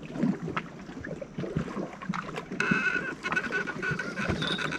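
A faint animal call at night: one drawn-out, even call lasting about two and a half seconds, starting about halfway through, over faint scattered clicks.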